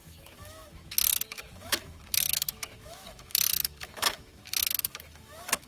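Hand socket ratchet on the crankshaft pulley bolt of a Volkswagen/Audi 1.8T engine, turning the engine over by hand. The pawl clicks in five short rapid bursts, about one a second, as the handle swings back between pulls. The engine is being rotated to check that the newly fitted timing belt and accessory belts turn freely.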